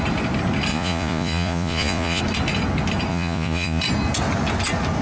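Hand ratchet clicking irregularly as a lug nut is unscrewed from a car's alloy wheel.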